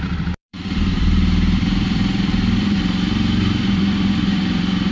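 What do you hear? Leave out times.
Jawa motorcycle's single-cylinder engine idling steadily, the exhaust note even with no revving.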